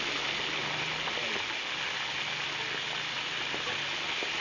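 Food frying in hot oil: a steady, loud sizzle, with a faint low hum underneath.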